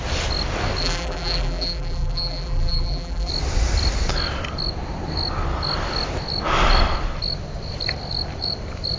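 Crickets chirping, a steady run of short high chirps about two or three a second, as night ambience. A few soft noises rise over them, the loudest about six and a half seconds in.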